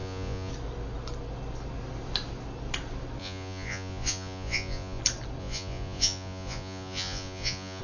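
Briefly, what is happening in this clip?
A young child chewing a mouthful of wafer-shelled ice cream sandwich, with scattered sharp wet mouth clicks and lip smacks over a low steady hum.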